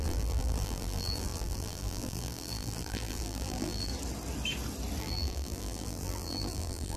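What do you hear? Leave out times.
Outdoor ambience at a charcoal grill.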